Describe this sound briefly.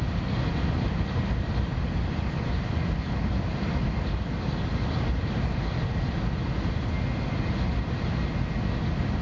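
Shinkansen bullet train at high speed heard from inside the passenger cabin: a steady low rumble of running noise, with a faint steady high whine above it.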